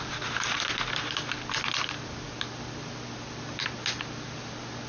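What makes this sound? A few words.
parchment paper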